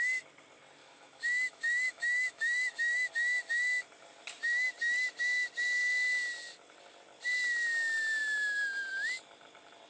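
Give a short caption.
A person whistling.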